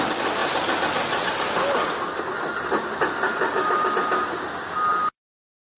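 Outdoor construction-site sound of a group walking on gravel, with a machine engine running. It cuts off abruptly about five seconds in.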